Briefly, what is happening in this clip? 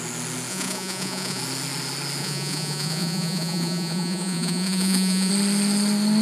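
A man imitating a Boeing 747's jet engines with his mouth: a hummed drone over a breathy hiss that rises slowly and steadily in pitch and grows louder, like engines spooling up for the takeoff roll.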